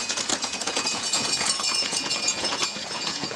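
Horses' hooves clattering on the asphalt street in a fast, dense run of hoofbeats as riders gallop past with the bulls.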